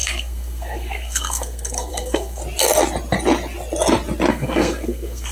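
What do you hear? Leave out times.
A person chewing and crunching Doritos tortilla chips close to the microphone.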